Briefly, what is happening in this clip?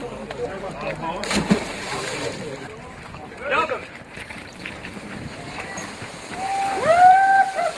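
Water splashing and sloshing around a man being towed on a rope behind a boat.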